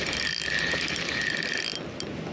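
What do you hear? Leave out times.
Spinning fishing reel being cranked steadily.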